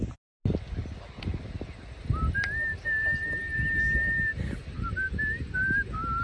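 A person whistling a slow tune: a long held note, then several shorter notes stepping down, ending on a wavering note. A low rumble of wind on the phone's microphone runs underneath.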